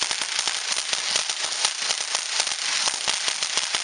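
Weco 'Ocean of Lights' fountain firework burning: a steady hiss of spraying sparks with dense, rapid crackling pops.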